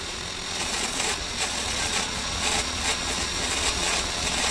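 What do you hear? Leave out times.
Audi A3 engine and gearbox running, heard from underneath beside the gearbox casing.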